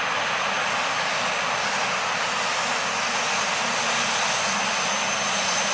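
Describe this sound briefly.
A train running.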